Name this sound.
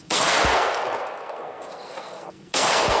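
pistol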